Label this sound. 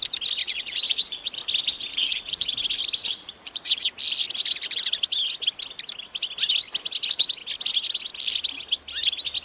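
goldfinch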